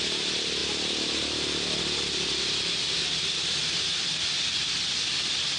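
Massed calling of a huge flock of small parrots flying over and into trees, thousands of voices blending into a loud, steady, high hiss.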